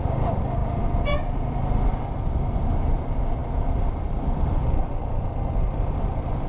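Yamaha R15 V4 motorcycle on the move, its engine and the wind making a steady low rumble. A short vehicle horn toot sounds about a second in.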